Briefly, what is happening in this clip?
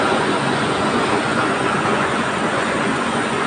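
Muddy floodwater from heavy rain rushing steadily down a rocky slope and through a stone channel.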